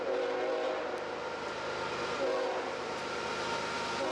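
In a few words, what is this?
freight train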